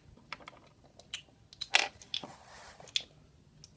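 Scattered light clicks and knocks of plastic toy pony figures and small wooden blocks being picked up and set back down by hand. The loudest knock comes about two seconds in.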